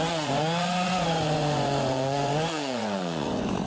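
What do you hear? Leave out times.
ZimAni 450 two-stroke chainsaw cutting through a felled spruce log. The engine pitch rises and dips over and over as the chain bites into the wood, with steadier, rougher stretches between cuts.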